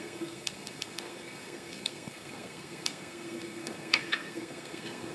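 Light, irregular clicks of 3D-printed plastic snap tiles being handled and fitted together, with the sharpest pair of clicks about four seconds in, over a faint steady hum.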